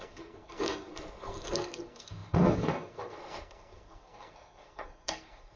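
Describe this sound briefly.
Irregular handling noises.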